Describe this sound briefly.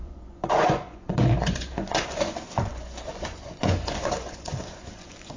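Cardboard trading-card boxes being handled and set down on a table: several knocks and thumps.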